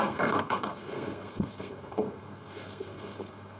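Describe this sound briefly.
Metal-on-metal clinks and knocks of a steel chuck key in the cam sockets of a D1-4 camlock lathe spindle, as the cams are released and the key is pulled out.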